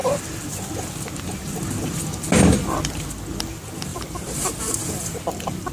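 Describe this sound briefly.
A group of domestic hens clucking in short bursts as they peck at spinach leaves, with small pecking clicks throughout.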